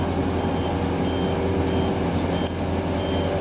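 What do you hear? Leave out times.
Compact street-sweeping machine running with its reversing alarm sounding: short high beeps repeating at a steady pace over a steady low engine hum.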